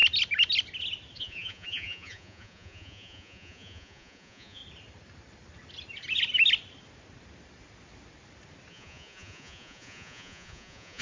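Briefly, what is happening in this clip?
Sooty-headed bulbul singing in short bursts of bubbly, chattering phrases.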